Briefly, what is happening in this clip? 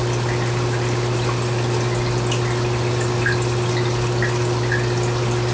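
Aquarium water trickling, with small drips and plinks scattered irregularly.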